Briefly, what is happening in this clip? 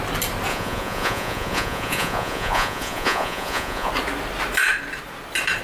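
Close-up eating sounds: a mouth chewing spaghetti, with wet smacks and a metal fork clicking and scraping on a plate. The sounds come as a run of short clicks.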